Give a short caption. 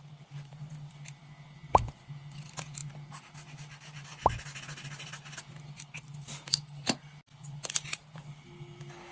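Paint marker tip scratching over paper as lines are drawn.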